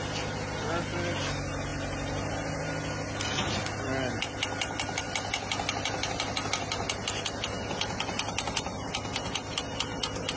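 Hand pump on a pressure-type concrete air meter being stroked to bring the chamber up to pressure. It clicks rapidly, about four strokes a second, from about four seconds in. Under it runs the steady low hum of the idling concrete mixer truck's engine.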